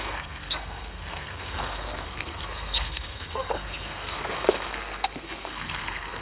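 Running water trickling steadily, with a few short clicks and a brief high chirping about four seconds in.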